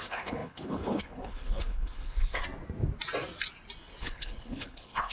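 Aerosol can of Dupli-Color wheel coating hissing in a series of short spray bursts, some about a second long, broken by brief pauses, as a light coat of paint goes onto an alloy wheel.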